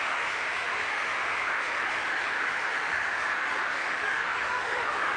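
Audience applauding: steady, dense hand-clapping from a seated crowd.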